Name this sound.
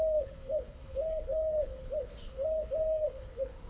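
dove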